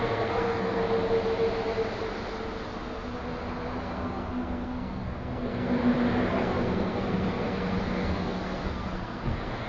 全家大竹店, Dawu Township - Traffic the waves sound
Shop by the highway, Traffic sound, Sound of the waves, Bird cry, Gecko call
Taitung County, Taiwan, 2 April 2018